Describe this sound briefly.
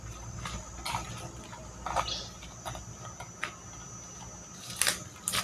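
Caged decoy bulbul giving short, sharp chips and clicks, about a dozen scattered at irregular intervals, some with a quick rising pitch.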